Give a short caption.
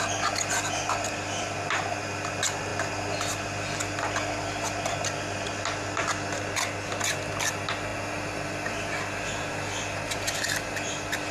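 Electric motor of a spice-mixing machine running with a steady low hum, its gear turning in freshly packed solid grease, while a metal spatula scrapes and clicks against the gear housing in irregular strokes.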